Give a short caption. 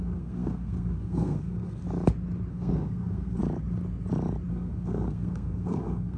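Domestic cat purring steadily close up, the purr pulsing in and out with its breathing while it kneads a fleece blanket.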